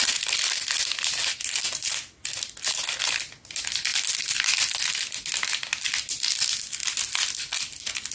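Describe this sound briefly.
The plastic wrapper of a Milky Way chocolate bar being crinkled and torn open by hand: an uneven, continuous rustling and crackling.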